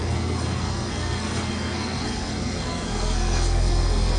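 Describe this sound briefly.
Goodman outdoor heat-pump/air-conditioner unit running, a steady hum of the condenser fan and compressor.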